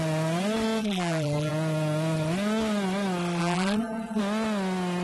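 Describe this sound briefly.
Two-stroke chainsaw at full throttle cutting into a ginkgo trunk, its pitch dipping and recovering again and again as the chain loads up in the wood.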